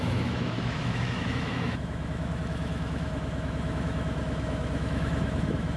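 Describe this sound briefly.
Harley-Davidson touring motorcycle's V-twin engine running at low revs through slow, tight turns, held nearly steady with only slight rises in pitch now and then.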